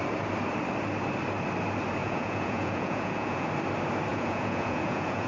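Steady room noise: an even rush of air with a low hum, as from a fan or air-conditioning unit running, unchanging throughout.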